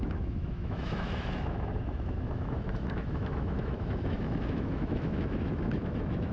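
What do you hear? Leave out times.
Wind buffeting the microphone over the steady low rumble of a vehicle on the road.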